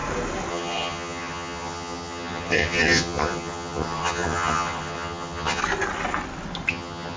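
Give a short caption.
Metal spoon clinking and scraping against an aluminium pressure-cooker pot as boiled chickpeas are stirred into frying masala, over a faint steady sizzle.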